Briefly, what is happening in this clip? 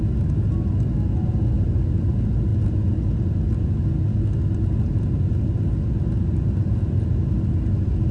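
Steady low rumble of engine and airflow noise inside the cabin of a Boeing 777-300ER as it descends towards landing.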